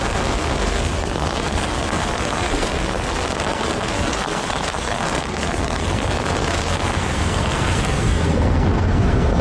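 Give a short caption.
Heavy rain and strong wind: a steady, loud rushing noise with a low rumble, swelling slightly now and then.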